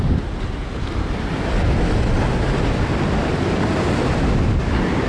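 Ocean surf washing onto a sandy beach, with wind buffeting the microphone in a low, uneven rumble.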